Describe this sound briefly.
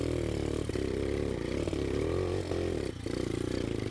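Enduro dirt bike engine running.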